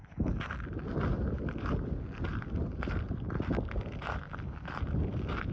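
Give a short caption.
Footsteps crunching on a gravel trail at a steady walking pace, with wind rumbling and buffeting the microphone in gusts.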